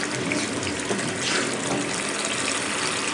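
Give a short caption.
Beef korma frying in a nonstick kadhai as a wooden spoon stirs it: the gravy is being fried down (bhuna) to cook off its water.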